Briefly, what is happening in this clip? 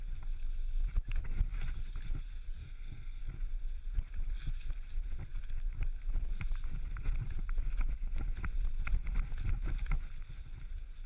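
Mountain bike descending a rough, rocky track: a steady low rumble of tyres and wind with frequent sharp rattles and knocks as the bike runs over stones.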